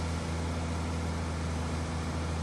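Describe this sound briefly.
Tata SE 1613 tipper's diesel engine running steadily to drive the hydraulic hoist as the loaded body tips and gravel slides out of the tail.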